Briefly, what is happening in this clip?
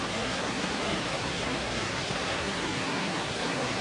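Steady rushing of a waterfall and valley stream: a continuous even roar of falling water with no other sounds.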